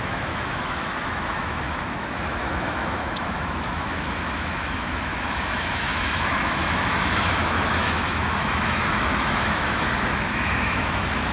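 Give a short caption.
Two Victorian Railways R class steam locomotives, R-761 and R-711, working up a grade in the distance, heard as a steady low rumble mixed with wind noise on the microphone.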